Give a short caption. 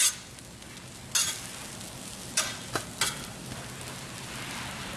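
Metal spatulas scraping and tapping on a giant iron griddle as fried rice is pressed into shape, over a steady sizzle from the hot plate. There are about eight short, sharp scrapes at uneven intervals.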